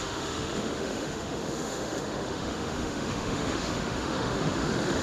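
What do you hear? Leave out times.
Surf breaking and washing on a beach, a steady rushing noise with wind buffeting the microphone.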